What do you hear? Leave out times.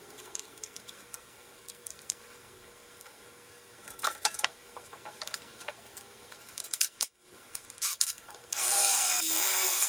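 Scattered clicks and handling noises.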